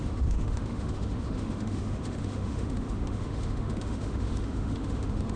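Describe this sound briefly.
Rain falling on a car, heard from inside the cabin: a steady low rumble under a fine patter.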